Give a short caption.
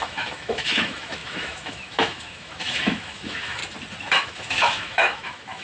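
Krupuk crackers frying in hot oil in a wok: irregular bursts of sizzling and crackling as raw pieces are dropped in and puff up.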